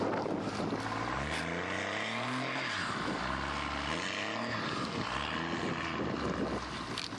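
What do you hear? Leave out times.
2001 Dodge Ram's 5.9-litre Cummins inline-six turbo-diesel revving up and falling back several times under load as the truck drags a tree trunk on a chain, its rear wheels spinning in the snow, over a steady rush of noise.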